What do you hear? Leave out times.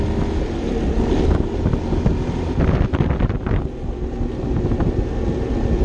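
Wind buffeting the camera microphone on a moving Vespa LXV 150 scooter, over the steady running of its single-cylinder four-stroke engine.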